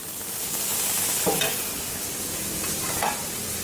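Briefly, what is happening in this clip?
Chanterelles, romanesco and cauliflower sizzling as they fry in a hot pan with freshly added fat, a steady hiss.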